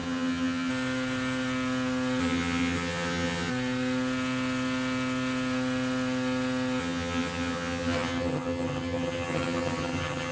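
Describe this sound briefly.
Rotax 800 E-TEC two-stroke twin snowmobile engine with a D&D Y-pipe, run on a dyno.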